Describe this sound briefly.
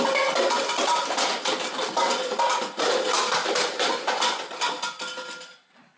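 Nerf Rapidstrike, a motorized fully automatic flywheel dart blaster, firing with a steady motor whine under a rapid run of clicks. Plastic cups clatter as darts knock the stack down.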